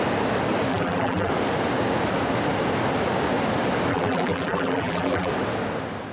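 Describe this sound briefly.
Rushing river rapids.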